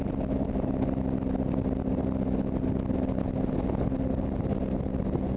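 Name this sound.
motorcycle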